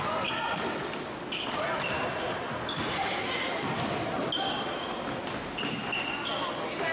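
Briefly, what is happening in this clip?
Basketball bouncing on a hardwood gym floor during play, with short high sneaker squeaks and the voices of players and spectators calling out.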